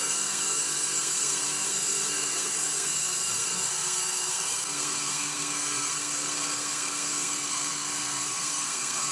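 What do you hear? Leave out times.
CNC milling machine's end mill cutting an aluminium block.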